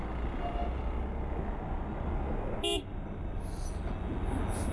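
A single short vehicle horn beep about three seconds in, over the steady low rumble of riding in highway traffic.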